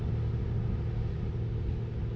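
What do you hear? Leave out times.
Paddlewheel riverboat's engine running, a steady low rumble with an even hum that does not change.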